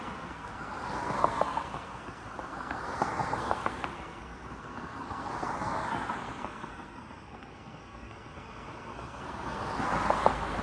Wheels clacking on joints between concrete road slabs
The road here is made of large concrete slabs with gaps between
Berlin, Germany, 1 November 2011